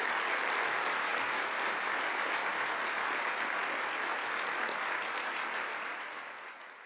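Audience applauding: a steady clatter of many hands clapping, fading away near the end.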